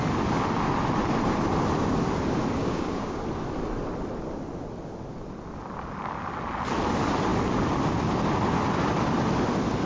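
Ocean surf rushing in two swells, one at the start and another in the second half.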